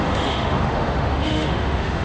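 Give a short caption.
Heavy road traffic: cars, buses and trucks passing close by in a steady wash of engine and tyre noise.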